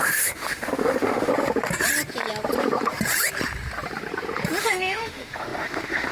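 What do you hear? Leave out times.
Air being pumped through a hose into a plastic-bottle water rocket on its launch pad.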